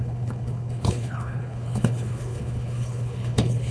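A screwdriver used as a tire lever working the last stretch of a bicycle tire's bead onto the rim, with three sharp clicks: about a second in, at two seconds, and the loudest near the end. A steady low hum lies underneath.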